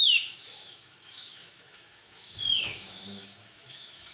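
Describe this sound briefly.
Javan grey-throated white-eye calling.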